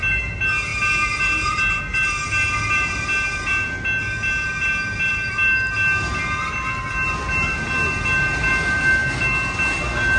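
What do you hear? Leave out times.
Boxcars of a BNSF manifest freight train rolling slowly past: a steady low rumble of wheels on rail, with a high-pitched wheel squeal of several held tones over it.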